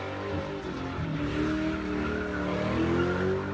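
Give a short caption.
Car engine revving up and down again and again as the car spins donuts, its rear tyres squealing and spinning on the pavement, with voices from onlookers underneath.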